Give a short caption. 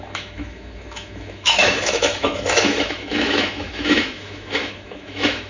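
Close-up chewing of a mouthful of food.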